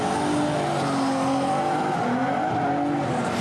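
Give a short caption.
Drift cars on track: engines revving up and down again and again as the throttle is worked, over a long, steady squeal of sliding tyres.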